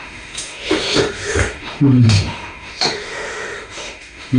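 Metal spoons and chopsticks clinking against ceramic soup bowls during a meal, in short scattered clicks. A low voice gives a short falling murmur about two seconds in and again near the end.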